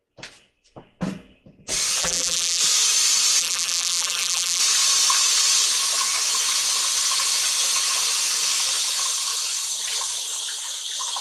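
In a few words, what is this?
water tap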